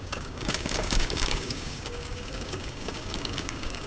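Steady low rumble of wind and riding noise on the microphone of a moving bicycle, with a few sharp knocks and rattles about a second in and one more near the end.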